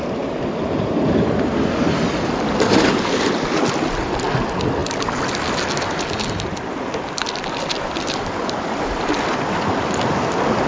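Sea surf washing against a rocky shore, with wind buffeting the microphone. Scattered small clicks and crackles from about two and a half to eight and a half seconds in.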